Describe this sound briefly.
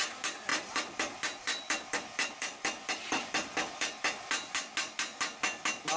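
Steel chipping hammer rapidly tapping on fresh stick-weld beads on steel plate, knocking off the slag.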